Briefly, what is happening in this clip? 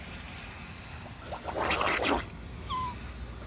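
A large water-filled latex balloon being blown up by mouth: hard breaths blown into it in several separate bursts, with the rubber and the water inside being handled.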